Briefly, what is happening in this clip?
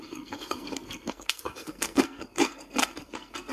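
Close-miked chewing of food, a dense run of small wet mouth clicks and bites, with a few brief pauses.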